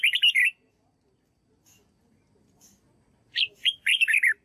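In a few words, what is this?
bulbul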